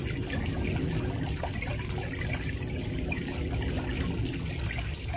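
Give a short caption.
Steady low background noise with a few faint clicks of chopsticks against a bowl while eating.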